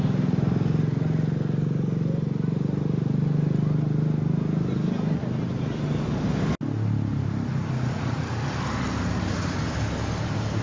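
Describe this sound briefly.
Night-time city street sound: a motor vehicle engine, with a motorcycle riding past, under voices.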